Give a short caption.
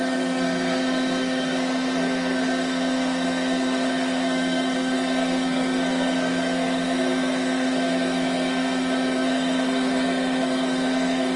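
Hotpoint 1000 De Luxe WM23W Aquarius Ultima washing machine on its final spin, holding a steady speed: an even mechanical whine of several held tones, the strongest one low, with no change in pitch or level.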